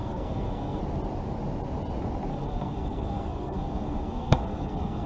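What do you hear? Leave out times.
Steady, muffled low rushing noise on the kayak.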